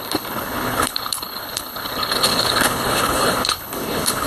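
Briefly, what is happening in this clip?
Sharp metallic clicks from the action of a Colt Model 1877 double-action revolver as its hammer is worked by hand: about ten clicks, some in quick pairs.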